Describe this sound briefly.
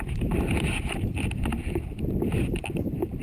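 Wind buffeting an action camera's microphone as a rumbling roar.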